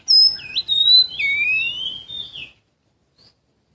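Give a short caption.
Oriental magpie-robin singing: phrases of varied clear whistles and downslurred notes, broken by several short pauses.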